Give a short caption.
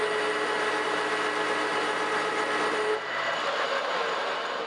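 ENCO metal lathe running under a heavy turning cut on a metal bar, a steady machine whine with held tones over cutting noise. The cut is pushed hard enough to overheat and discolour the workpiece.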